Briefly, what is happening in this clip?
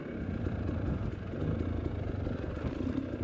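2018 KTM 300 XC-W's two-stroke single-cylinder engine, ridden slowly over rough trail with the throttle opened and closed in short, irregular bursts, along with clattering from the bike.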